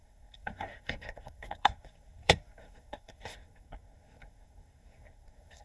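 Hard plastic steering-column cover halves being handled and fitted together: a run of clicks and knocks starting about half a second in, with two sharp snaps a little after one and a half and two and a half seconds in, then a few light scattered clicks.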